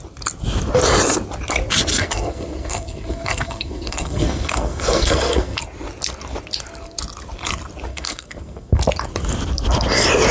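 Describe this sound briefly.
Close-miked biting and chewing of fried snacks and steamed momos, with crunching and many sharp, wet mouth clicks throughout.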